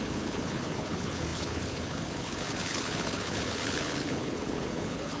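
XCMG RP803 asphalt paver running, its engine and drive making a loud, steady mechanical hum. A stretch of hissing comes about two and a half seconds in, and a brief high-pitched sound near the end.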